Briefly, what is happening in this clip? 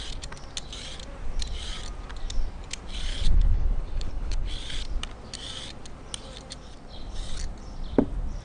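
A vegetable peeler scraping the skin off a raw carrot in a run of quick, evenly spaced strokes, after a series of sharp knocks as vegetables are handled on a wooden table.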